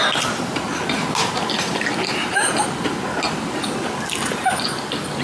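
Two people chewing frosted cupcakes: faint, scattered wet mouth clicks and small soft noises.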